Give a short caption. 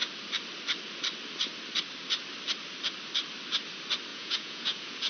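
Red-legged partridge chick peeping.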